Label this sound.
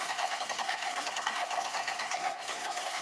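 diesel engine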